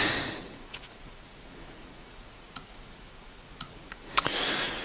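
A few faint, sharp computer-mouse clicks, spread out one by one, the loudest about four and a half seconds in. A soft breath at the start and another just after the loudest click.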